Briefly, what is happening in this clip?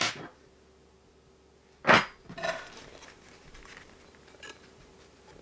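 Small metal trimmer parts (a metal rider plate, a blade nut and T-handle wrenches) clanking down and being handled on a countertop.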